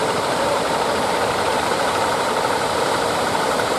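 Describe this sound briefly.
Motors of small wooden outrigger fishing boats running steadily under power, a continuous fast mechanical clatter.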